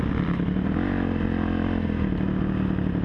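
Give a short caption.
Kawasaki KX250F four-stroke single-cylinder motocross engine under way, its revs rising and falling again and again as the rider throttles on and off and shifts through the gears.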